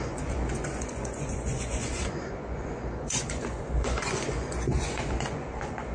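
Utility knife scraping and cutting along the edge of a cigar box, a faint scratchy rasp, followed by a few light clicks and taps as the knife is put down and the box handled.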